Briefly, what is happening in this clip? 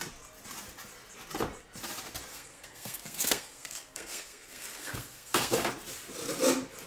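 Cardboard shipping case and shrink-wrapped hobby boxes being handled.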